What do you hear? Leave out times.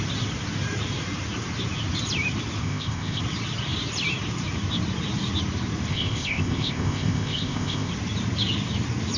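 Small birds chirping on and off over a steady low rumble of outdoor background noise.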